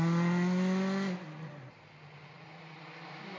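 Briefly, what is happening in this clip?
Mini John Cooper Works WRC rally car's turbocharged four-cylinder engine at full throttle, loudest as it passes, its pitch climbing through each gear.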